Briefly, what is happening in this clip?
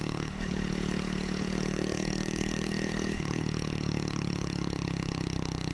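Honda Monkey 125's single-cylinder four-stroke engine under way.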